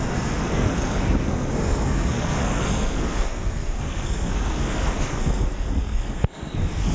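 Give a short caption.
Big high-water whitewater rapids rushing and crashing around a kayak as it runs a long wave train, loud and steady, with heavy rumble from water and wind buffeting the microphone.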